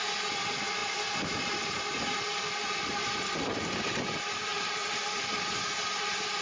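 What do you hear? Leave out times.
Steady whining hum of a motor-driven fan, the kind used to draw the fire while raising steam on a miniature locomotive.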